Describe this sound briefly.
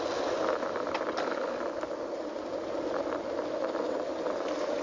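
Skateboard wheels rolling over asphalt: a steady rumble with a few faint clicks.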